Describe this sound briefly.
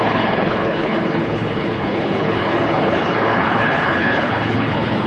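Wildcat naval helicopter hovering low over a ship's flight deck and touching down, its rotors and twin turboshaft engines running steadily.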